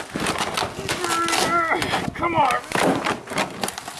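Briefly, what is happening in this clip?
Stiff moulded window eyebrows being ripped off a boat hull by hand: a long run of sharp cracks, snaps and crunching tears, with a man's effortful voice now and then.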